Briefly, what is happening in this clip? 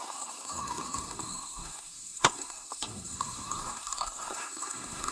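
Hot milk tea poured from a camping kettle into steel cups, the stream heard in stretches, with gusts of wind buffeting the microphone.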